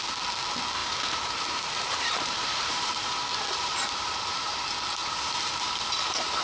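Sausage sizzling steadily in a titanium skillet over a gas canister stove. A spatula clicks and scrapes in the pan now and then.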